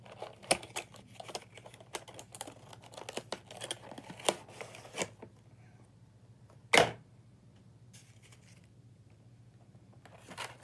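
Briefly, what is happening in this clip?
Cardboard box of a die-cast model airliner being handled and opened.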